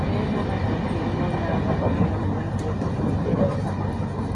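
Steady running noise of a passenger train heard from inside the carriage, a continuous rumble with a low hum underneath.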